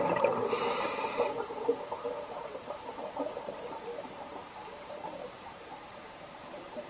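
Underwater sound of a scuba diver breathing: exhaled bubbles burble from the regulator, with a short sharp hiss about half a second in, over a crackle of small clicks that carries on after the bubbles die down.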